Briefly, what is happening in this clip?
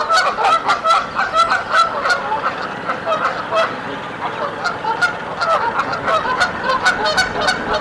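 Canada geese honking.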